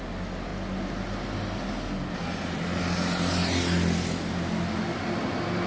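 City street traffic with a heavy motor vehicle's engine running close by. It grows louder and passes about two and a half to three and a half seconds in.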